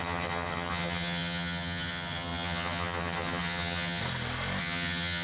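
Bajaj Maxima Z auto-rickshaw's single-cylinder engine running on LPG, revved up and down a few times. It runs at full throttle without jerking now that its gas regulator (LPR) has been rebuilt.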